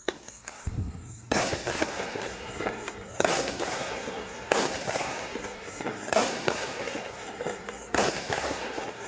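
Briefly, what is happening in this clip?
Black Cat Space Race single-ignition firework cake firing shot after shot.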